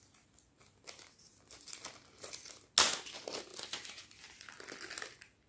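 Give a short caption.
Small clear plastic packet crinkling and rustling in the hands as it is opened.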